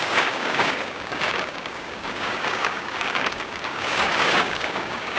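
Plastic tarp rustling and crinkling as it is unfolded and spread out on the ground, in a string of irregular swishes.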